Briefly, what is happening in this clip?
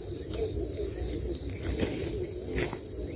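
Insects trilling steadily in the background, with scattered faint clicks and rustles as a wire cage trap holding a live rat is handled in the grass.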